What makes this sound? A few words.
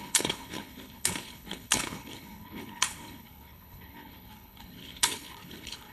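spinning top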